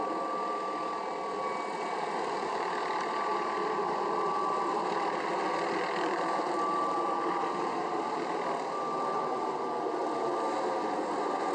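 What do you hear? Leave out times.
Firefighting helicopter flying overhead, its rotor and engine running steadily, with a steady whine over the rotor noise.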